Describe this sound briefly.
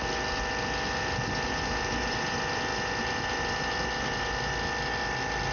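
A coin scraping the silver latex coating off a scratch-off lottery ticket in quick back-and-forth strokes, over a steady background whine.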